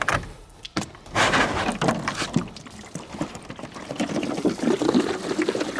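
A few short clicks as the cap of a plastic gallon water jug is handled, then water pouring out of the jug and splashing onto a flat surface, starting about one and a half seconds in.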